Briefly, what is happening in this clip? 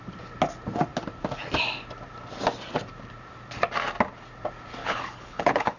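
Cardboard doll box being handled and opened: scattered light taps, knocks and short rustles as the lid comes off and the doll is worked loose from its insert.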